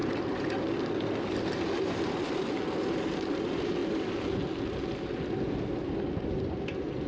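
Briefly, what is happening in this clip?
Steady rushing noise of a bicycle ride: wind and tyre noise on the road.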